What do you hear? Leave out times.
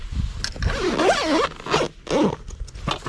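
Zipper on a Crashpad swag's carry bag being pulled closed in a series of short strokes, some with a wavering pitch, as the packed swag is finished off.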